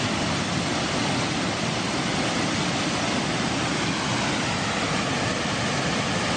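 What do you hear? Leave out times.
Steady rush of a waterfall and the shallow river cascading over rocks below it.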